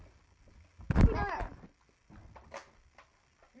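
A flipped plastic water bottle landing on the table with one loud thud about a second in, followed by a short vocal cry; a fainter knock follows near three seconds.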